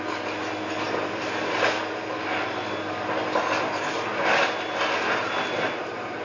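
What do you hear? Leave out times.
Komatsu excavator's diesel engine running under load as it tears down a house.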